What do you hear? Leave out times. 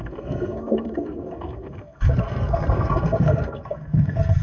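Underwater breathing through a dive regulator.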